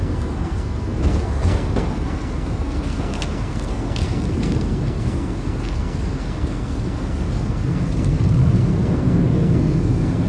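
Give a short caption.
Outdoor ambience.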